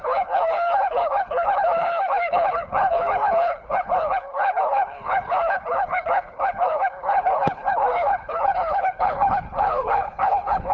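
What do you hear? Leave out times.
A large flock of geese honking continuously, many calls overlapping.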